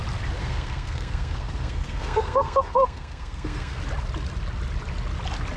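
Steady low rush of wind and fast-moving water at the shoreline. About two and a half seconds in, three short, quick, squeaky chirps sound in a row.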